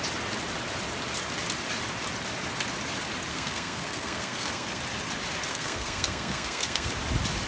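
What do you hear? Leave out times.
Heavy rain falling steadily on wet pavement.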